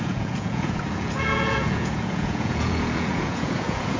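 A horn toots once, briefly, about one and a half seconds in, over a steady low rumble of street traffic.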